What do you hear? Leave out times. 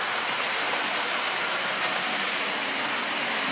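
An OO gauge model train running past on the layout's track.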